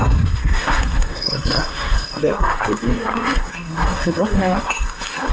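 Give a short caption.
Other hikers' voices talking close by, several people in conversation.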